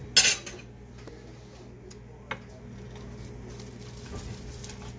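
A sharp metallic clatter about half a second in, then a wheel pizza cutter rolling through the baked crust on a pizza stone, with a single click partway through.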